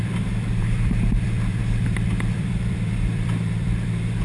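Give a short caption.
Detroit Diesel 6-71 two-stroke diesel engine running at a steady speed, a low even drone, with a few light clicks.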